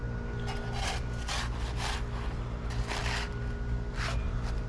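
Square-edged steel shovel scraping and spreading sand over a paver base, in about six short strokes.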